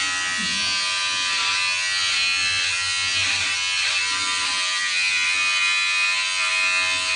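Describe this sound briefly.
Electric hair clippers running with a steady buzz as they are worked through thick hair.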